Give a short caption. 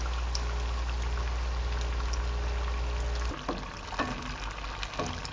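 Pastéis deep-frying in very hot fat in a pan as they brown and crisp, a steady crackling sizzle.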